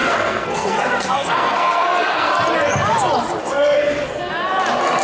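Sports-shoe soles squeaking in short chirps on a sports-hall floor as children run and turn in an indoor football game, with knocks of the ball being kicked and bouncing. Shouting voices of players and onlookers run through it, echoing in the large hall.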